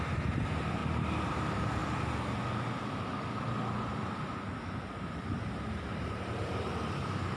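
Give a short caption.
Steady street traffic, motorcycles and cars passing.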